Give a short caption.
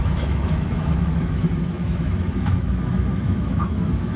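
Roller coaster car rolling along its track in an enclosed dark ride, a steady low rumble.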